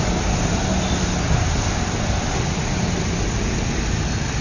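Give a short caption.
Steady road traffic close by, with motorcycles, cars and trucks passing: a continuous engine rumble with no distinct events.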